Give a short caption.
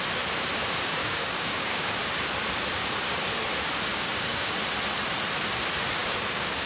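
Tiered waterfall spilling over rock ledges into a rocky stream.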